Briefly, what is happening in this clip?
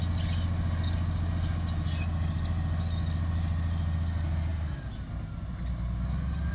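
Komatsu crawler bulldozer's diesel engine running steadily under load, with scattered clanks from the steel tracks.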